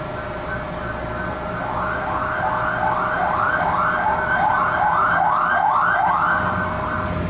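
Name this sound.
air conditioner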